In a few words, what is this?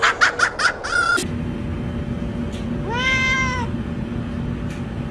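cat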